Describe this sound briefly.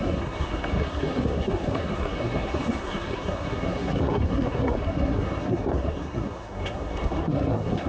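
Excavator's diesel engine running under load while digging and loading dirt, its level swelling and easing as it works.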